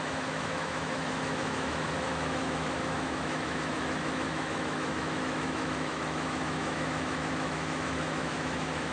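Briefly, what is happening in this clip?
Generator set's Perkins 1106 six-cylinder diesel engine running steadily.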